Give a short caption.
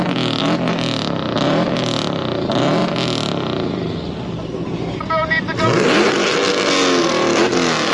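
Car engines revved hard while parked.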